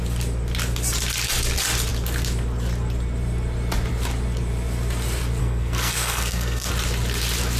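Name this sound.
card pack wrapper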